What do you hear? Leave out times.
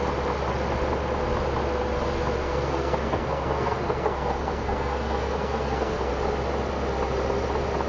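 Bulldozer's diesel engine running steadily.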